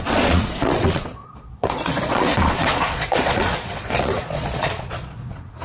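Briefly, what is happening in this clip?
Plastic packaging bags and a cardboard box being handled: crinkling and rustling in irregular bursts, with a few sharp knocks and short pauses.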